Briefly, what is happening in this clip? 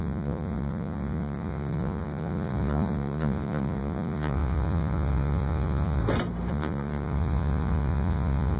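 John Deere 410D backhoe's diesel engine running under hydraulic load while the backhoe boom is worked, with a couple of sharp clunks.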